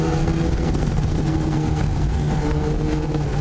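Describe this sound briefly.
Motorcycle engine running at a steady cruising pitch that rises and falls gently, under heavy wind rush on a helmet-mounted microphone while riding.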